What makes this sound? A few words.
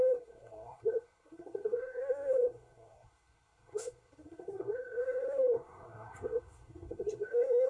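dove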